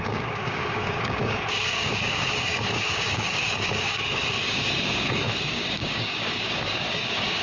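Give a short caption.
Steady rush of wind and road noise picked up by a camera on a moving bicycle, with motor traffic under it.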